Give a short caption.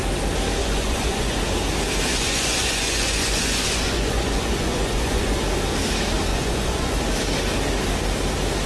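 LMS Royal Scot class steam locomotive 46100 standing with a steady low hum and a light hiss of leaking steam.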